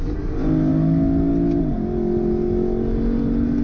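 Lexus LC500's naturally aspirated 5.0-litre V8 pulling steadily, heard inside the cabin, with one drop in pitch about two seconds in as the 10-speed automatic upshifts.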